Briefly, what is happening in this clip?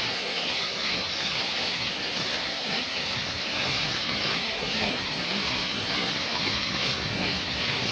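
Heavy downpour: rain falling hard on the road and runoff pouring off a roof edge in a steady hiss.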